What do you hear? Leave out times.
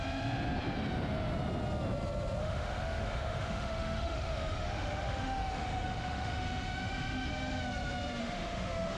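Emax Babyhawk II HD 3.5-inch FPV quadcopter's brushless motors and propellers whining steadily in flight. The pitch dips and rises a little as the throttle changes.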